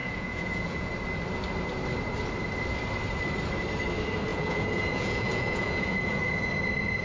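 Union Pacific freight train rolling around a tight curve, its wheels squealing on the rail as one steady high-pitched whine over the rumble of the cars. A second, higher squeal joins about halfway through as the train gets louder.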